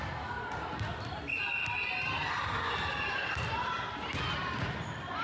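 A volleyball is bounced on a hardwood gym floor a few times before a serve. About one and a half seconds in comes a short, steady whistle blast, followed by sharp ball contacts as the rally starts. Players' and spectators' voices echo around the hall, with shouting near the end.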